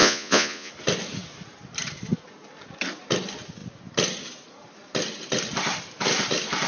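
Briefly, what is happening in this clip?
Airsoft guns firing in repeated short rapid bursts of shots, with brief pauses between the bursts.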